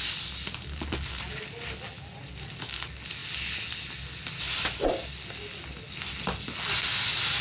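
Air hissing steadily through a small hole snipped in a vacuum-packed plastic bag around a silicone-fibre pillow: the vacuum is being lost and the pillow is starting to expand again. A few light clicks as the plastic is handled.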